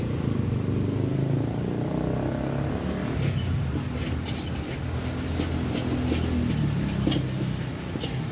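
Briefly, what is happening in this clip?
Traffic on the road beside the cart, motorcycle and car engines running past in a steady rumble.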